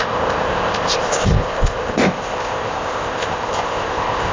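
Three dull knocks and clunks, the loudest about two seconds in, as a carburetor body and an open-end wrench are handled and set down on a towel-covered bench, over a steady background noise.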